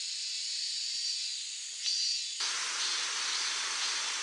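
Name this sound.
forest ambience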